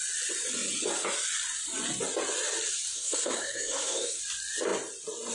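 Chopped vegetables (cabbage, carrot, capsicum) sautéing in oil in a non-stick kadhai: a steady sizzling hiss under irregular scrapes and knocks of a wooden spatula stirring them, the loudest knock about four and a half seconds in.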